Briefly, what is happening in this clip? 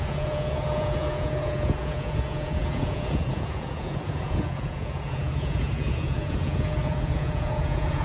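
Freight train rolling past close by: a steady low rumble of the cars and wheels on the rails.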